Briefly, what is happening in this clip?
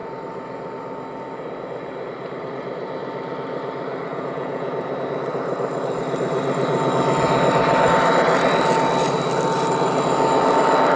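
G-scale model train led by BNSF SD70ACe diesel locomotives running along garden railway track, a steady whine over the running noise.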